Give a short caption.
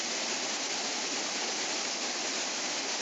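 Rushing stream water pouring over rocks: a steady, even hiss.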